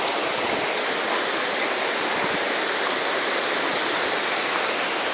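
Fast-flowing river running over rocks with white water: a steady, even rush of water.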